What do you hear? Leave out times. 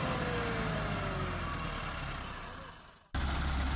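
Massey Ferguson 385 tractor's four-cylinder diesel engine working while the tractor is stuck in mud, its pitch sagging before the sound fades out. After a break it runs steadily again.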